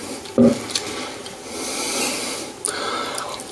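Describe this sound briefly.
Close-miked chewing and wet mouth sounds of a man eating soft strawberry cream cake roll, with many small clicks of lips and fork.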